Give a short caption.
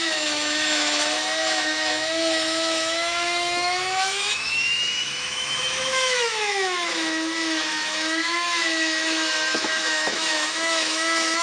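Handheld electric trim router running and cutting into wooden slats, its motor whine sagging in pitch as the bit takes load and climbing back as it eases off, several times over.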